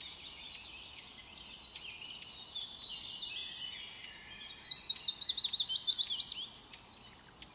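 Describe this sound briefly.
Birds singing and chirping.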